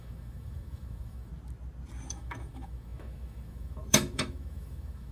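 Metal clinks of the strap cutter's spacers and blades being slid off the shaft and set down on the machine's metal head: a few faint ringing clinks about two seconds in, then a louder sharp double clink about a second and a half later.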